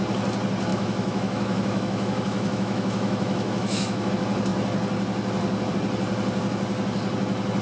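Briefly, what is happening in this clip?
Cummins ISL diesel engine of an Orion VII transit bus idling steadily, heard from inside the cabin, with two short hisses along the way.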